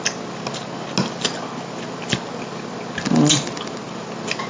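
Metal fork clicking and scraping against a glass plate while eating, in scattered light taps, with a louder click and a short hum about three and a half seconds in as a forkful goes into the mouth.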